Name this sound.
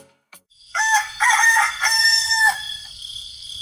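rooster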